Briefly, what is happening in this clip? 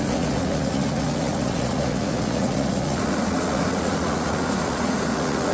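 Cordless reciprocating saw running steadily as its blade cuts a patch panel out of a pickup's sheet-metal body.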